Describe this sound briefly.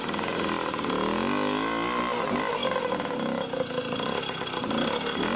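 Trials motorcycle engine working up a steep section, its note rising and falling with the throttle throughout.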